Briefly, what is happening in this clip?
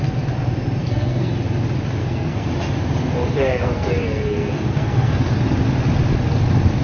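Steady low rumble of road traffic.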